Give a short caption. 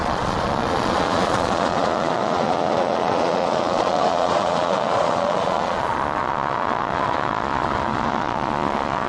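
Road traffic passing through a motorway roundabout: a steady noise of tyres and engines from lorries and cars.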